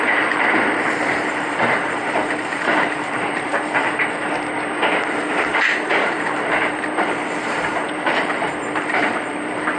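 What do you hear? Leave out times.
Cabin noise of a moving diesel railcar: a steady running hum with irregular sharp clicks of the wheels over the rails.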